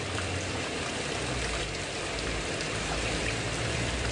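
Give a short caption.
Steady heavy rainfall, a dense continuous hiss.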